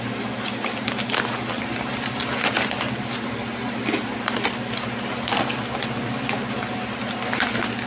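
Crunchy Chick Boy snack chips being chewed and the plastic snack bag handled: faint, irregular sharp crunches and crinkles, a few louder ones near the end, over a steady low hum.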